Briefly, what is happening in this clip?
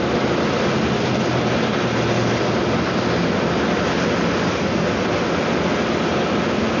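Industrial exhaust fan running steadily: a loud, even rush of air with a low rumble and faint steady hum tones.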